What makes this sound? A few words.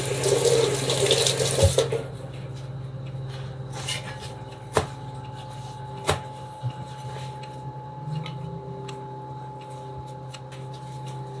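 water tap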